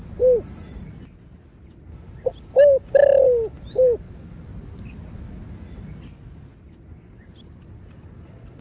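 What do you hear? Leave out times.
Spotted dove cooing, a call of the 'thổ bầu' voice type.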